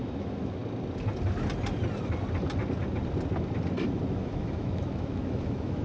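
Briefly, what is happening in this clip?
Boeing 737 cockpit noise on landing: steady airflow and engine noise.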